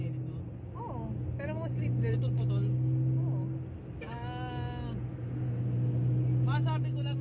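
Steady low drone of a car's engine and road noise heard inside the cabin while driving. Short bits of voice and laughter ride over it.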